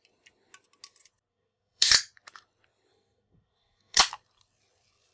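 A Coca-Cola can being handled and opened: a few light clicks, then two sharp, loud cracks of the aluminium can's ring-pull and escaping gas about two seconds apart. After the second, a faint fizz of the carbonated drink carries on.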